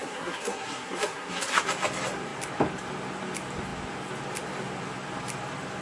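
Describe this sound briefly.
Small trowel scraping and tapping on wet cement mortar spread over a plastic sheet: scattered soft clicks and scrapes.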